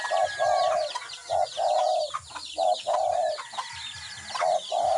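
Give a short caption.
Chickens clucking in a steady run of evenly spaced clucks, with many quick high chirps throughout.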